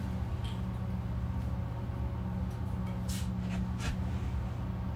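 Steady low hum, with a couple of short hisses past the middle and a sharp click about four seconds in.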